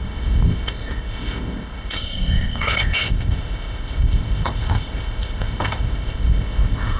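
A few light metallic clinks and taps, a steel spoon against a steel serving plate, one ringing on briefly, over a low rumble.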